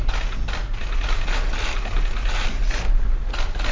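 Press camera shutters clicking rapidly in quick, irregular, overlapping runs while a bill is signed.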